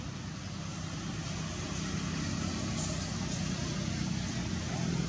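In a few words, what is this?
background noise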